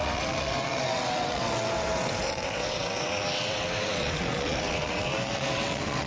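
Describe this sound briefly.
Several pit bike engines revving on a dirt track, their pitch rising and falling as the riders work through the gears, overlapping one another.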